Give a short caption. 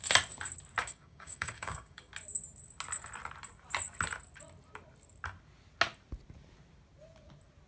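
A kitten playing with a plastic ball-track toy and a string wand: light clicks, rattles and scrapes in irregular bursts.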